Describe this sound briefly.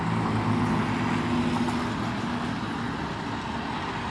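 Engine of a moving road vehicle running steadily, its pitch drifting slightly.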